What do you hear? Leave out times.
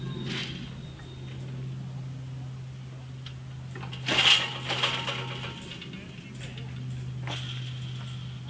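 Level-crossing barrier drive humming steadily at a low pitch as the boom arm rises, with no bell.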